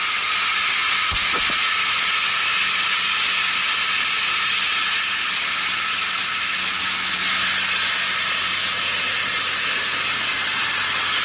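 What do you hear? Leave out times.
Kubota ARN460 crawler combine harvester running steadily at close range while cutting and threshing lodged rice.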